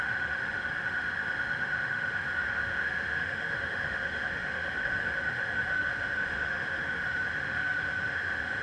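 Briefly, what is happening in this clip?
Blower running with a steady high-pitched whine, driving flow through a large hose.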